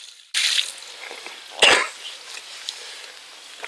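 A short splash of water poured from a bucket onto a fish unhooking mat about half a second in, then a single sharp thump, the loudest sound, just under two seconds in.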